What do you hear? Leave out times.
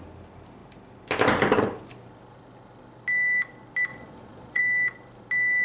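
Fluke 87V multimeter's continuity beeper sounding in a steady high-pitched tone, switching on and off.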